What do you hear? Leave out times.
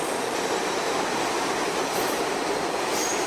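NYC Subway 42nd Street Shuttle train of R62A cars pulling out and running past the platform: a loud, steady rumble of wheels on rail.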